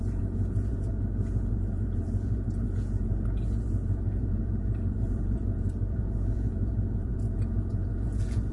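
Steady low rumble of a car's idling engine, heard from inside the cabin, with a few faint soft ticks scattered through it.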